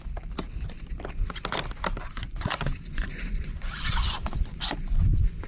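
Wire crimper being worked free of its cardboard retail packaging: a run of sharp clicks and scrapes, with a short rustle about four seconds in.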